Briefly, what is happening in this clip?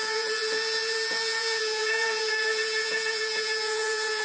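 Electric random orbital sander running steadily against the painted aluminium boat hull, a pitched whine with faint irregular scuffs.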